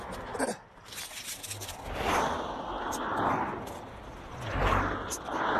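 Cars passing on a two-lane road: tyre and engine noise swells and fades twice, about two seconds in and again about five seconds in.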